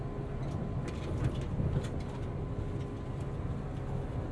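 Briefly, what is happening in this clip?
A JR 189-series electric train running at speed, heard inside the motor car MoHa 189-20: its MT54 DC traction motors and gears whine at a steady pitch over the low rumble of the wheels, with scattered clacks on the rails.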